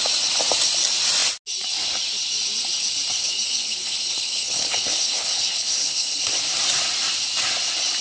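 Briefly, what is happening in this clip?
Steady, high-pitched drone of an insect chorus, with faint scattered rustles and taps beneath it.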